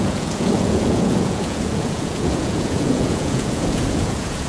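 Steady rain falling, with a low rolling rumble of thunder that swells about a second in and fades near the end.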